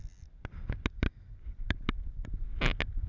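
Handling noise on a body-worn action camera: irregular clicks and knocks from clothing and gear brushing against the camera over a low rumble, getting denser and louder about two and a half seconds in.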